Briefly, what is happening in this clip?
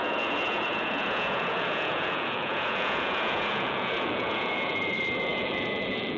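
Boeing 747 freighter's four jet engines at take-off power during lift-off and climb: a loud, steady rumble with a high whine that slowly falls in pitch.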